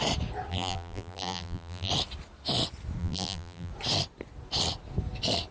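A person making a steady run of short sniffs through the nose, about ten of them at roughly one and a half a second, as the sniffing of a dinosaur hand puppet hunting for someone.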